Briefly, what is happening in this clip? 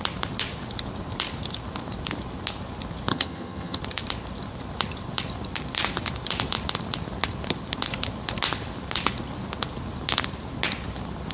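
Wood campfire crackling.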